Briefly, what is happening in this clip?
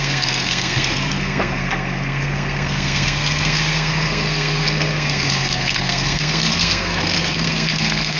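Escorts Digmax backhoe loader's diesel engine running, its pitch rising and falling as the hydraulics work, while the backhoe bucket drags and crushes dry brush and branches with crackling and occasional sharp snaps.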